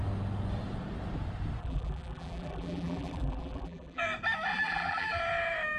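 A rooster crowing once, a long call of about two seconds starting about three and a half seconds in, over steady background noise.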